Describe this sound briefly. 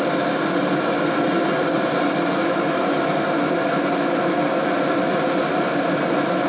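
Hcalory HC-A01 portable all-in-one diesel heater running steadily: its blower and burner make a constant hum with several steady tones.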